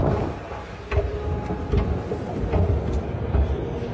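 Background ambience of a large indoor hall: a steady low rumble and hum with a few soft knocks.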